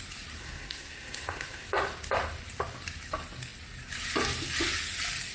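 Wooden spatula scraping boiled potato off a plate into a frying pan and stirring it, with several sharp taps and knocks against plate and pan, the loudest two about one and a half seconds in. Under it, hot oil with spice paste sizzles with a steady hiss.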